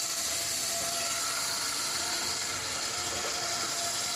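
Potato chunks and tomato masala sizzling in a kadhai, a steady soft hiss, while a wooden spatula stirs them. The sound cuts off suddenly at the very end.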